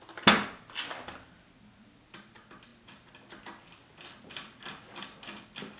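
Flathead screwdriver backing out the magazine-well screws of a Mosin-Nagant M91/30 rifle. There is a sharp click about half a second in and another near one second. After that comes a run of small ticks and scrapes, two or three a second, as the screws are turned.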